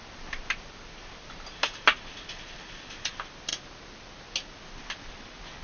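About ten light, sharp clicks and taps at uneven intervals, the kind made by things being handled and set down.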